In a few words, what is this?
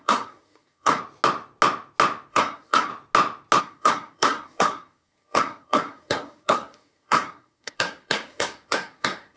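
hammer on anvil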